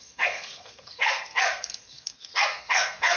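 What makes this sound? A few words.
dog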